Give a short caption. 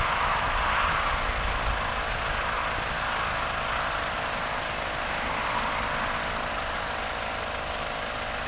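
Twin 12V electric air compressors running steadily, a constant hum pumping air into an inflatable tent.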